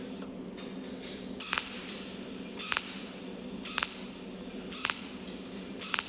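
Cold welding machine firing short arc pulses at the tungsten electrode, six brief hisses about a second apart. Each pulse lays one overlapping spot weld along a steel seam fed with filler wire. A steady hum runs underneath.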